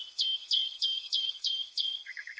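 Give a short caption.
Lawes's parotia calling: several short bursts of rapid, sharp repeated notes, the last a fast buzzy trill, over a steady high-pitched background drone.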